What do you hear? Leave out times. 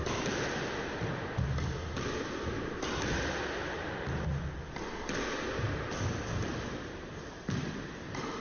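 Squash rally.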